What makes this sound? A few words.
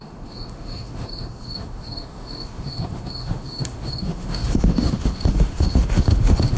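plant picking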